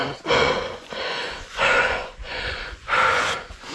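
A person breathing heavily close to the microphone, four loud, hard breaths spaced unevenly about a second apart, as after physical exertion.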